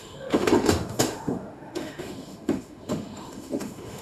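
Irregular small clicks and light knocks of cable connectors and a screwdriver being handled on an LED TV's circuit board, most of them a second or so in.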